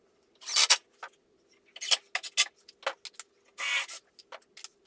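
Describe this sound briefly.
Sharp knocks and clicks of parts and tools being handled.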